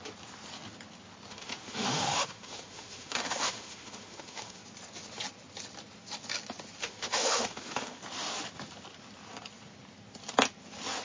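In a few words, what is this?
pet carrier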